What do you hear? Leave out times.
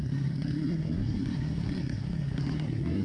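Dirt bike engine running loudly on a rocky trail climb, its pitch rising and falling with the throttle.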